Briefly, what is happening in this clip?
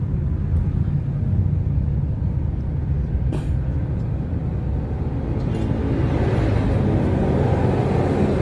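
Road traffic.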